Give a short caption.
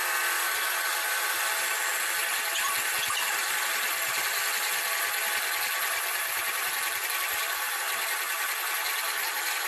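Electric hand mixer running steadily, its beaters whipping egg whites in a glass bowl into Italian meringue while sugar syrup is added.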